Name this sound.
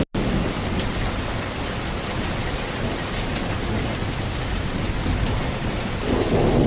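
rain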